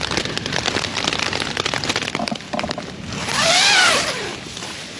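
Crackling rustle of tent fabric and rain, then a tent zipper pulled open in one stroke about three and a half seconds in, its pitch rising and then falling as the pull speeds up and slows.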